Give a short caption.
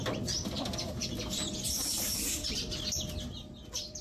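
Domestic pigeons and chickens in their coop: wings flapping, with short clicks and knocks throughout and pigeons cooing in the later part.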